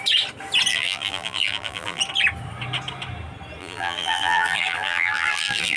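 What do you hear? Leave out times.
Budgerigars chattering, with bursts of quick, sharp chirps and warbles and short lulls between.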